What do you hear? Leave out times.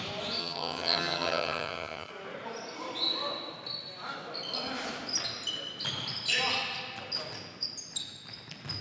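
Basketball game sounds in a large gym: the ball bouncing on the hardwood floor, sneakers squeaking in short high chirps, and players calling out indistinctly, all with the hall's echo.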